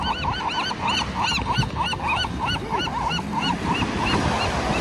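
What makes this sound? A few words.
waterbirds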